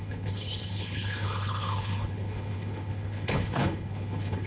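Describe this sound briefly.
Kitchen stove-top sounds.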